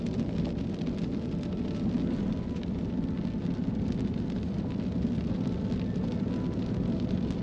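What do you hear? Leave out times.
Steady low rumble of a Ram pickup towing a caravan over a rough, wet dirt road, heard from inside the cab: tyre and road noise mixed with engine drone.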